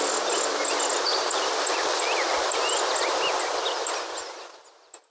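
Natural outdoor ambience of a meadow: a steady hiss with faint, short, high bird chirps and whistles scattered through it, fading out about four seconds in.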